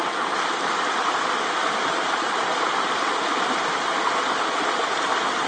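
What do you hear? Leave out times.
Spring-fed stream rushing and splashing steadily down a hillside.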